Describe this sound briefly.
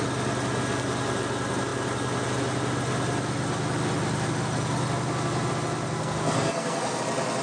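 Antique WWII high-pressure torpedo/dive air compressor running steadily, driven by its V8 engine.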